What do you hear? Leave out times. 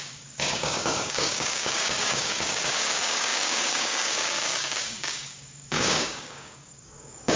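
A 115-shot, 500-gram consumer firework cake firing in long, dense volleys, broken by several short pauses.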